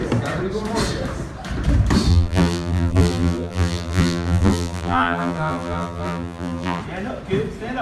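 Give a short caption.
Boxing gloves landing in a sparring exchange.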